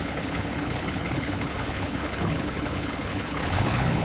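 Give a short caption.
Engine of a hydraulic pile-driving rig's power pack running steadily.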